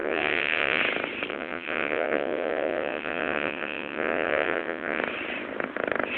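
Kitten purring continuously, a fast even pulsing that shifts slightly with each breath in and out.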